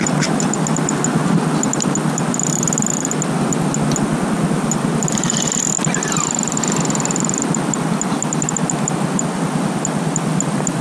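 Spinning reel being cranked, giving a fast, even ticking that runs on for many seconds, with a sharp click right at the start.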